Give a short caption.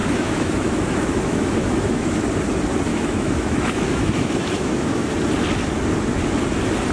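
Steady rush of fast-flowing, choppy river water, with wind buffeting the microphone.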